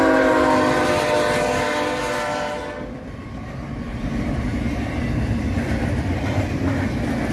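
Freight locomotive's multi-chime air horn sounding a long chord that drops slightly in pitch as the engine passes and stops about two and a half seconds in. Then the rumble and clatter of double-stack container cars rolling by.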